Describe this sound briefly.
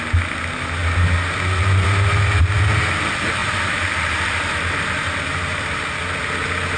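Dirt bike running at road speed, its engine pitch rising and falling with the throttle under steady wind rush on a helmet-mounted camera.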